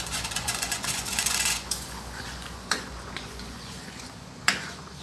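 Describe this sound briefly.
Metal ladle stirring bananas in coconut milk in a stainless steel pan.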